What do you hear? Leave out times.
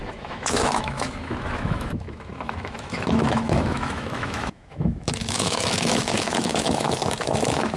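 A car tyre rolling over and crushing objects: fruit, hard candies and modelling clay.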